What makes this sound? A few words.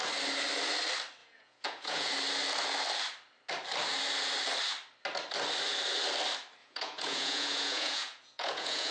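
cordless drill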